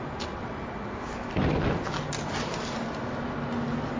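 A single loud thump, like a slam, about one and a half seconds in, dying away within half a second, over a steady hiss. A faint low steady tone follows.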